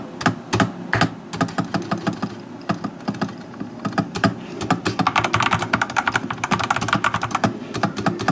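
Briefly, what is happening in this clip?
A4Tech Bloody S87 Energy mechanical keyboard being typed on, with its silent red linear switches (BLMS Red Plus) in a silicone-damped case.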